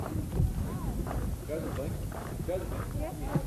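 Indistinct voices at a distance, with a few scattered scuffs and knocks.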